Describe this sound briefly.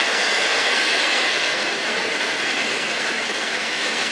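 Florida East Coast Railway intermodal freight cars rolling steadily past: the constant rumble and rattle of steel wheels on rail, with a thin, high wheel squeal running through it.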